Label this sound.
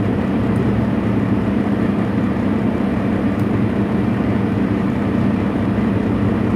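background hum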